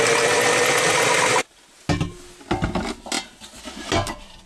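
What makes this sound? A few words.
sewing machine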